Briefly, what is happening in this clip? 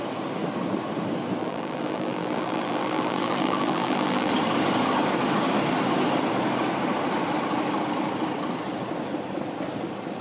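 Diesel-hauled heritage passenger train in motion, heard from an open carriage window.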